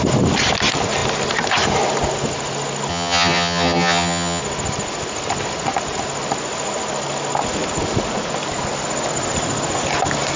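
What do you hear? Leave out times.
Insect chorus trilling steadily at a high pitch.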